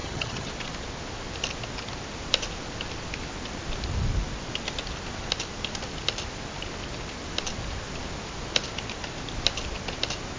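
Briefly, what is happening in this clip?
Computer keyboard typing, faint: runs of irregular keystrokes with short pauses between them.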